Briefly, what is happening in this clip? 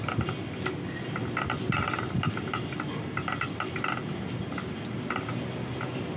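Light, sharp clinks and taps of hard objects against a glazed ceramic bonsai pot as gloved hands work around the tree.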